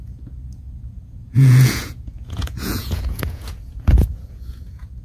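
A brief loud vocal burst about one and a half seconds in, a sharp thump a little after four seconds, then small crackling clicks near the end as a cream-filled sandwich cookie is bitten into.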